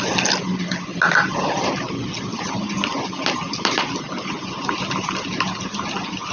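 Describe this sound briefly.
A wire whisk stirring thin liquid crepe batter in a plastic bowl: faint sloshing with light ticks of the whisk against the bowl, a few of them louder.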